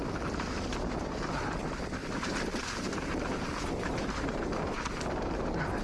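Wind rushing over the microphone while a 2022 Specialized Turbo Levo Alloy e-mountain bike rolls over a rough dirt trail. Under the wind there are many small knocks and rattles from the tyres and bike.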